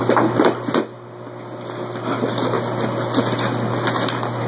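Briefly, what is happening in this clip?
Rustling and small clicks of gifts and packaging being handled, over a steady low hum.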